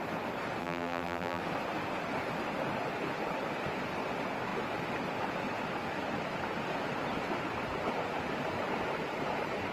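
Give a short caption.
Fast-flowing stream rushing over rocks: a steady, unbroken water noise.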